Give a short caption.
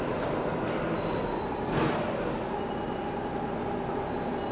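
Overhead crane's electric motor whining steadily over workshop machinery noise.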